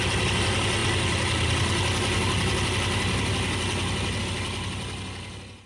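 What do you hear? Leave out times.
Bugatti Veyron's quad-turbo W16 engine being started: a rising starter whine.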